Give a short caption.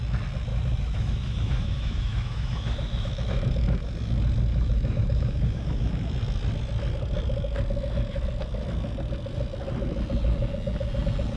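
Small outboard motor running steadily as the boat moves under way, mixed with a low rumble of wind on the microphone.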